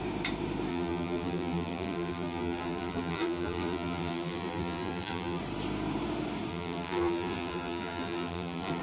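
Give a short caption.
JCB backhoe loader's diesel engine running steadily as the backhoe arm digs and swings loads of soil, with a few sharp metallic knocks.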